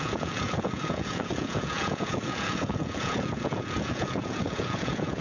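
A vehicle's engine running steadily, with road and wind noise, heard from on board while moving.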